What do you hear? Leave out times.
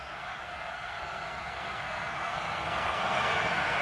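A locomotive-hauled passenger train with PKP Intercity coaches approaches and passes at speed.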